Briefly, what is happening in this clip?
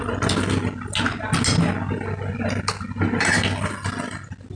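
Soft eating sounds: fingers mixing rice and curry on a stainless steel plate, with faint squishing and scattered sharp clicks.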